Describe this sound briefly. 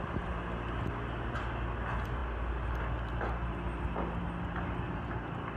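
Small wheels rolling over concrete.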